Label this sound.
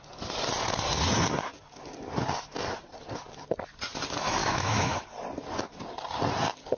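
ice eating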